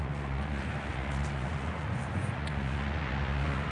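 Steady outdoor background noise, mostly a low rumble, with a faint click about two-thirds of the way through.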